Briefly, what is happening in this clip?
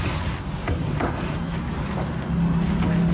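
Meat cleaver chopping a charcoal-grilled chicken on a thick wooden chopping block.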